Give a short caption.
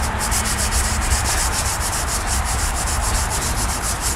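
Scotch-Brite abrasive pad scrubbing a chrome golf iron head, a faint steady scouring noise as it takes off surface rust.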